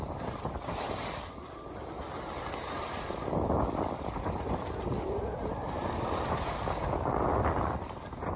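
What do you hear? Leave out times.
Wind buffeting a phone's microphone as it is carried down a ski slope at speed: a loud, steady rushing rumble that swells and eases.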